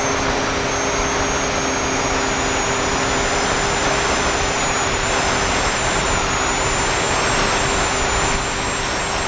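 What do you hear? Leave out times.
Parkzone F4F Wildcat RC plane's electric motor and propeller running steadily in flight, heard from a camera mounted on the airframe, with a heavy rush of wind over the microphone. A faint high whine wavers up and down in pitch throughout.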